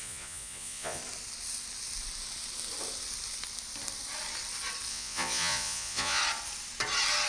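Sliced sausage sizzling in oil on the hot steel top of a Blackstone four-burner griddle. A metal spatula scrapes across the griddle a few times, mostly in the second half.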